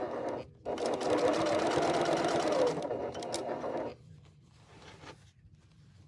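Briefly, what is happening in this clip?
Electric sewing machine stitching through denim in spurts.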